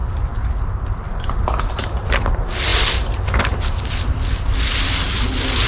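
Outdoor ambience: a steady low rumble, as of wind on the microphone, with scattered clicks and rustles and brief hissing swells about two and a half and four and a half seconds in.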